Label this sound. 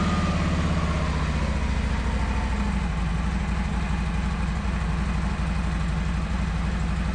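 motorcycle engine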